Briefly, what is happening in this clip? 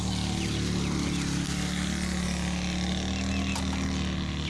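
Small birds chirping.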